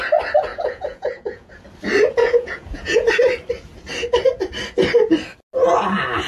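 A man laughing hard, in runs of short, quick repeated "ha" sounds with brief pauses between the runs.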